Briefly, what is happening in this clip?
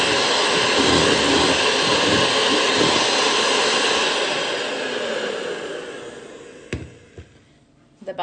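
Kenwood electric hand mixer running steadily, its beaters whisking an egg, milk and olive oil batter in a stainless steel bowl.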